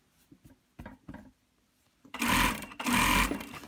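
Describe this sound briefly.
Industrial sewing machine stitching the placket of a knit piqué polo shirt.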